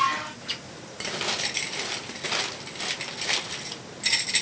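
Ice cubes rattling and clinking in a bar ice bin as a bare hand rummages through them and scoops them up, with a sharper cluster of clinks about four seconds in.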